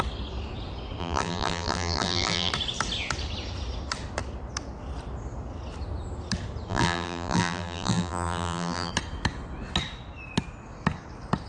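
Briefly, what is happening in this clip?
Wooden baton knocking on the spine of a knife driven into a birch log, splitting it in short runs of quick, sharp strikes with brief pauses between them.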